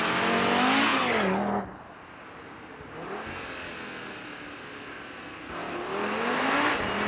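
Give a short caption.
2024 Audi RS3's 2.5-litre turbocharged five-cylinder engine, through its Audi Sport exhaust, accelerating hard with the engine note rising in pitch.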